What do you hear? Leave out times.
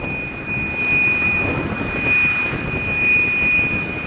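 Propeller engines of several Socata TB-30 Epsilon piston trainers flying display aerobatics overhead, the engine drone swelling and shifting in pitch as they pass. A thin, steady high tone runs throughout.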